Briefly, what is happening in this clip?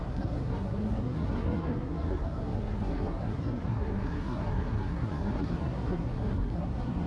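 Steady wind buffeting the microphone of a moving car, a low rushing rumble with road noise underneath.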